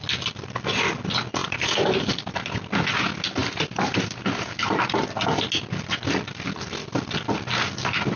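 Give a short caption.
Two people eating rice and dal with their bare hands from large steel plates: wet chewing and lip smacks, with fingers squelching and scraping through the rice on the metal. The sound is a quick, irregular string of short smacks and clicks.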